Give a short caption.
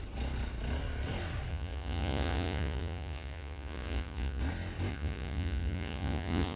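Off-road motorcycle engine running as it is ridden over rough dirt, revving up and easing off several times.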